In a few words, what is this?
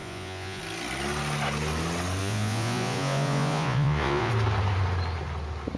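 car engine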